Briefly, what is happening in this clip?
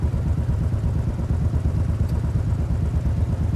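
Royal Enfield Classic 500's single-cylinder four-stroke engine with its steady, pulsing beat: it runs down to idle as the bike stops.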